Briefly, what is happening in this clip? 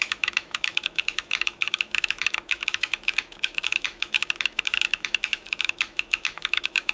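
Continuous fast typing on a mechanical keyboard fitted with lubed Gazzew Boba U4T tactile switches on an aluminum plate, CRP keycaps, with no foam or dampening: a dense run of key clacks.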